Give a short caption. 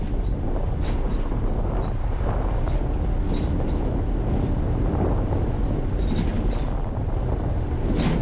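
Bus on the move, heard from the driver's seat: a steady low engine and road rumble with scattered clicks and rattles from the bodywork.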